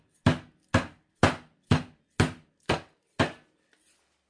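A rolling pin pounding a raw chicken breast sealed in a plastic bag, flattening it. It strikes in a steady beat of about two blows a second, eight blows in all, then stops about three and a half seconds in.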